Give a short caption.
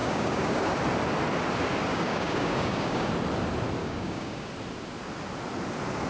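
Small waves breaking and washing up a sandy beach: a continuous surf hiss that swells and eases.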